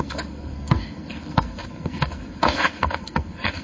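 Football juggled on the foot: a few quick taps, then a loud thud about half a second in, after which the steady juggling rhythm breaks into irregular ball thuds and shoe scuffs on gravel.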